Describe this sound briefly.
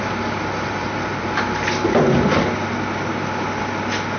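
A spoon knocking and scraping against a steel saucepan as raw chicken pieces are stirred into a spice mix, in irregular clicks and knocks.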